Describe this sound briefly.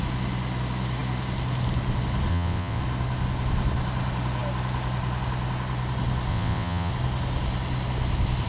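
A large truck engine idling, a steady low drone that runs on unchanged.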